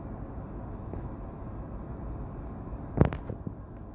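Steady low background noise of a jet cockpit, with one sharp knock about three seconds in as the handheld phone is turned around.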